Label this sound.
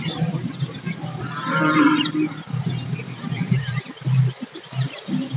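cow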